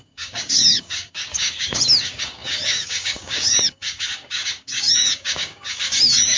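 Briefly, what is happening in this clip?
A bird-luring recording of small garden songbirds mixed together (olive-backed sunbird, prinia and sooty-headed bulbul calls) chattering continuously, with short arching high notes repeated many times over.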